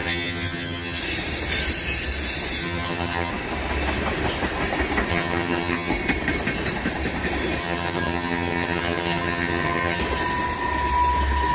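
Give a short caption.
Empty freight tank cars rolling past on steel rails in a steady, continuous wheel-on-rail roar. Thin high wheel squeals come and go several times, one of them long and drawn out.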